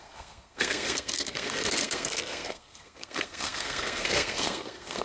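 Nylon outer flysheet of a Berghaus Cheviot 2 tent rustling and crinkling as it is pulled about, in two spells of about two seconds each.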